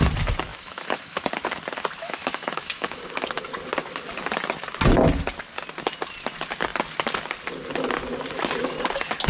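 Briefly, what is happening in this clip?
Rain pattering steadily on the tarp and forest leaves.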